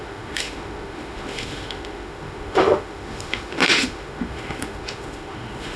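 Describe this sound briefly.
Raw chicken pieces being stirred with a metal spoon in a plastic bowl with a little tamarind water: irregular short wet squelches of the meat and spoon scrapes, some coming in quick clusters.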